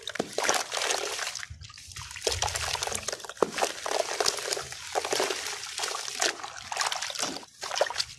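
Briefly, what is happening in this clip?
Wet sand-cement chunks crumbled by hand and dropping into a basin of water, with sloshing, trickling and crumbling in repeated bursts broken by brief pauses.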